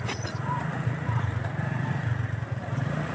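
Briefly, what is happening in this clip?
Motorcycle engine running at a steady low hum while riding through shallow floodwater on a town road, with wind and road noise.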